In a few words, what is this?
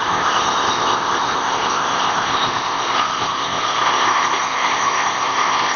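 fire truck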